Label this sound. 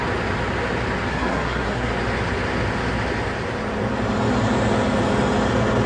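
vehicle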